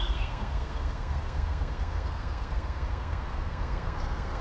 all the mornings of the ... - may 6 2013 mon
Maribor, Slovenia